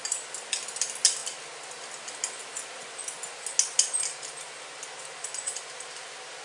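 A metal utensil scraping and clinking against a ceramic bowl in irregular light taps as the last of a stir-fry sauce is scraped out, over a steady low hum.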